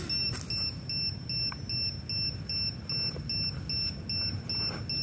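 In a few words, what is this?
drone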